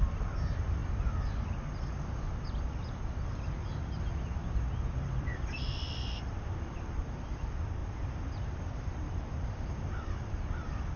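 Wind rumbling on the microphone with scattered short bird chirps, and one brief, higher bird call about six seconds in.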